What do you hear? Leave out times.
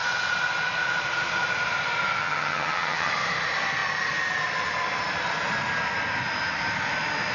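Airbus A300-600R freighter's Pratt & Whitney PW4158 turbofans running at taxi power as the aircraft taxis past.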